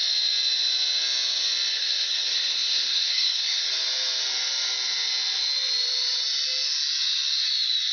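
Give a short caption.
Wonder Cut angle grinder running at full speed with an abrasive metal-cutting disc, slicing through a PVC pipe: a loud, steady high whine.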